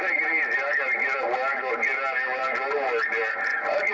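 Voices coming through a CB radio's speaker, thin and narrow-sounding and hard to make out, with crackles of static running through them.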